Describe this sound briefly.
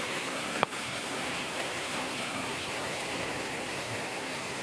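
Heavy rain pouring down steadily.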